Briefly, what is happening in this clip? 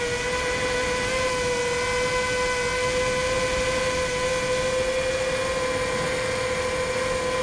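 Tricopter's electric motors and propellers whining steadily in flight, heard from its onboard camera, with wind rushing over the microphone.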